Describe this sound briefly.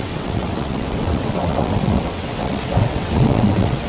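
Steady rain falling.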